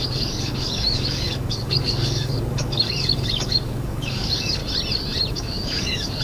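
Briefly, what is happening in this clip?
Small birds, sunbirds, chirping and chattering in quick, high, twittering calls.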